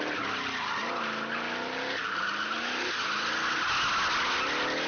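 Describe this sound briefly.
Drift cars sliding with tyres squealing and engines revving up and down in quick swings.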